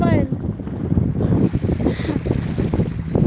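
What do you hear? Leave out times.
Wind buffeting a phone's microphone: a loud, irregular low rumble that comes and goes in gusts.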